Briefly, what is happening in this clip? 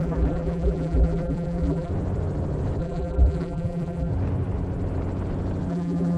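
Gyrocopter's turbocharged engine and pusher propeller droning steadily in flight, heard from the open cockpit with wind rush on the microphone.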